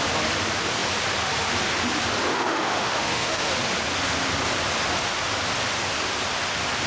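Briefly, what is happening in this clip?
A loud, steady rushing noise like running water or hiss, with faint voices underneath.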